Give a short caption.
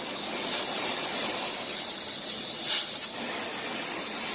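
CO2 laser cutting machine running while it cuts cloth on its conveyor bed: a steady hiss of blowing air from its exhaust fans and air assist.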